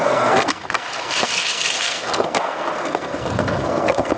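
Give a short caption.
Skateboard wheels rolling on concrete with a low rumble. After an abrupt cut, a skateboard grinds along a concrete ledge.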